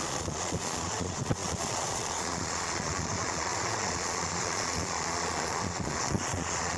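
Steady running noise of a moving train heard from a carriage window, with wind buffeting the microphone.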